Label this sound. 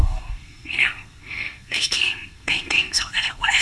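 whisper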